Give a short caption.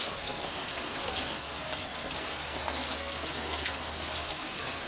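Steady rain falling on leafy plants, a constant hiss dotted with many close individual drops ticking.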